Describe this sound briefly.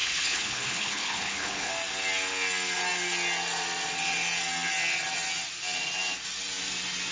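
Handheld angle grinder with a cutting disc cutting a wall tile.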